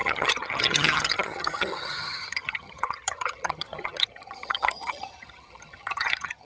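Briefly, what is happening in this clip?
Scuba diver breathing through a regulator underwater.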